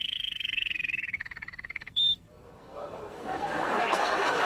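Songbird trill: a fast, evenly pulsed roll that drops to a lower pitch about halfway through, ending with a short high chirp just after two seconds. From about three seconds in, theatre audience noise of chatter and clapping rises steadily.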